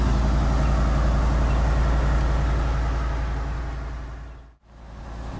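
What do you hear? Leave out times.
A riverboat's engine drones steadily under way, over a steady rush of wind and water past the hull.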